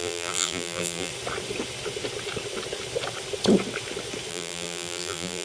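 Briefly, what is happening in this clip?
A person chewing a mouthful of pan-fried gyoza close to the microphone.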